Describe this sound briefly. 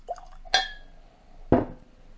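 Glass clinking as whisky is poured from a glass bottle into a tasting glass: two short clinks with a brief ring.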